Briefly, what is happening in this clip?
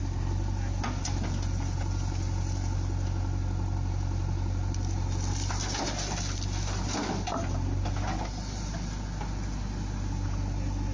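JCB 3DX backhoe loader's diesel engine running steadily under load while it digs.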